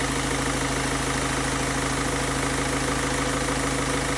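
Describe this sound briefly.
1.6 HDi four-cylinder common-rail diesel engine idling steadily. It is running on injector-cleaning fluid drawn from a bottle in place of its diesel supply.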